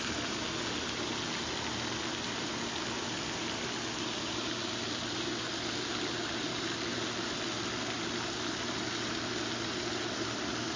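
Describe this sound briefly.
Steady rushing, water-like background noise with a low hum underneath, unbroken and even, with no distinct splashes or knocks.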